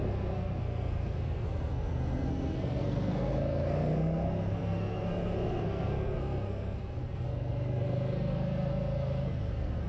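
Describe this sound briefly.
KTM 1290 R's V-twin engine under hard riding, the revs climbing and dropping over and over as the bike drives out of bends and backs off into the next. Rushing wind noise runs underneath.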